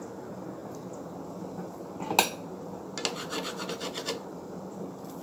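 A pot of black beans simmering with a steady low hiss. About two seconds in there is one sharp clink of a utensil against the pan, then a metal spoon scrapes the pan in a quick run of rasping strokes for about a second.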